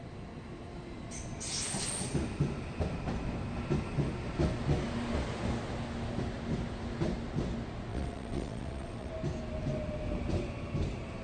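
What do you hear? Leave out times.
An electric commuter train running into the platform right past the listener.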